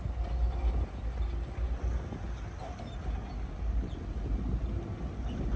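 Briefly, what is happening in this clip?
Diesel engines of heavy earthmoving machinery running steadily.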